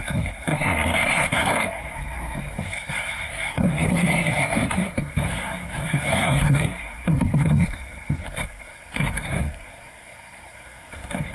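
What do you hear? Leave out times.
Muffled water movement and knocks heard through a GoPro's waterproof housing underwater.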